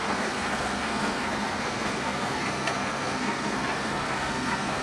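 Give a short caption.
Fully automatic dry dhoop batti making machine running steadily, its motor and drive making a dense mechanical noise as it extrudes sticks onto the conveyor.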